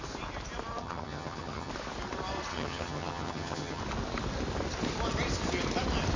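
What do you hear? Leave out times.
Hoofbeats of a field of harness-racing trotters pulling sulkies behind the mobile starting gate, growing gradually louder.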